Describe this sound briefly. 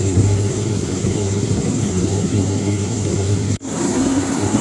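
Steady rumble of the Malabar Express passenger train running along the track.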